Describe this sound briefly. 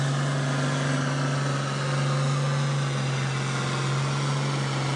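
International Harvester turbocharged diesel farm tractor engine at full throttle pulling a weight-transfer sled.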